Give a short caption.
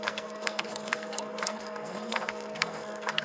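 Ratchet wrench clicking in short irregular runs as the engine is turned over by hand at the crankshaft to bring the valves into position for adjustment, over a steady hum.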